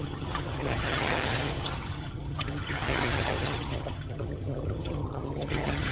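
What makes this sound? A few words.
waves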